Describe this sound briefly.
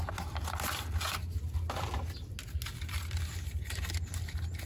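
A small cardboard toy box being opened by hand and its plastic insert tray slid out and handled.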